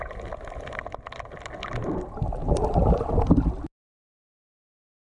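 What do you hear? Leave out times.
Muffled underwater water noise picked up through an action camera's waterproof housing: steady rushing and gurgling with fine crackling clicks.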